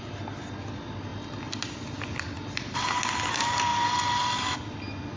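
Vending machine bill acceptor drawing in a banknote: a few light clicks as the note goes into the slot, then a steady motor whir for about two seconds that cuts off suddenly.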